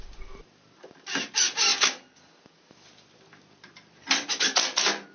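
Two short bursts of rasping, scraping noise, each made of a few quick strokes, about three seconds apart.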